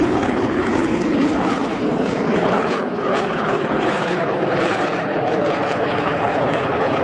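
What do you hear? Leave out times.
F-16 fighter's afterburning turbofan (General Electric F110) running at high power through a display pass.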